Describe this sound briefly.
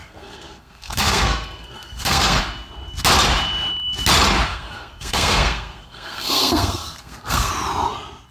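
Sledgehammer blows on a hammer wrench fitted to an OTC hub puller's centre screw, steel on steel with a short ring after each hit. Fainter knocks come first.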